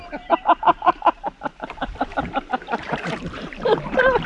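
A person laughing: a quick run of short laughs, about five a second, fading out, then a brief voice sound near the end.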